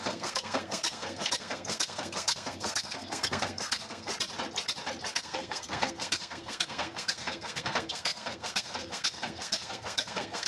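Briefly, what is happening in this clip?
Large horizontal single-cylinder diesel engine with a heavy flywheel, a Ruston-style engine built by Modern Industries of Daska, running steadily with a quick, even beat.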